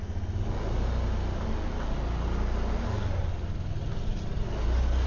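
Wind buffeting the microphone of a phone mounted on a moving Honda Click scooter, a loud low rumble that swells and drops unevenly, with the scooter running underneath.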